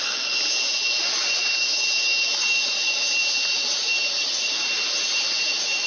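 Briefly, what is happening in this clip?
Forest ambience of insects: a steady high-pitched whine.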